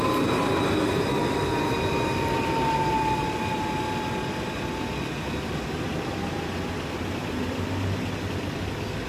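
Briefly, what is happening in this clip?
An Alstom Citadis low-floor tram passing close by and rolling away: a steady rail rumble that slowly fades, with a whine that falls in pitch.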